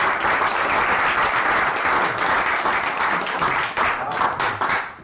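Audience applauding: many hands clapping together in a dense, steady patter that thins out near the end and then cuts off suddenly.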